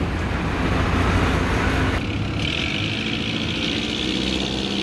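Small fishing boat's engine running steadily with a low rumble. About two and a half seconds in, a steady higher hiss joins it.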